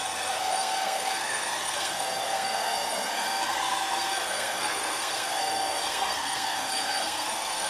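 Stick vacuum cleaner running steadily, its motor giving a high, even whine over the rush of air.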